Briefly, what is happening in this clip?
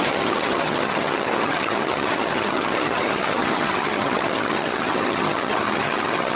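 Crabs and red chillies sizzling in hot oil in a wok.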